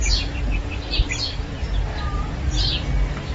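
Young two-month-old Silkie chickens peeping: faint, short high chirps, a few each second, at irregular intervals.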